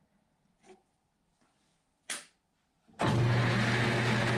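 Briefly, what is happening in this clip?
Summit metal lathe running while turning down a steel bar: a steady motor hum under cutting noise.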